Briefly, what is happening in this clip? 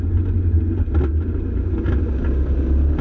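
Side-by-side UTV engine running under way, heard from inside the open cab, with frequent short rattles and knocks as the machine rides over the rough trail.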